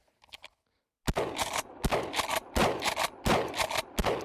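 Mossberg Maverick 88 pump-action shotgun fired five times in quick succession, starting about a second in, one shot roughly every 0.7 s, with the pump slide racked between shots.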